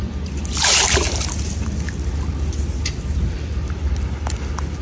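Shallow river water sloshing as a metal detector is worked through it, with one louder splash about a second in and a few small knocks, over a steady low rumble.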